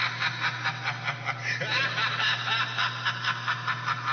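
A recorded cackling laugh from a Halloween show soundtrack: quick, even "ha-ha-ha" pulses at about four a second, over a steady low hum.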